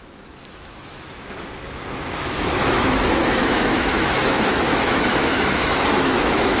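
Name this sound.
passenger train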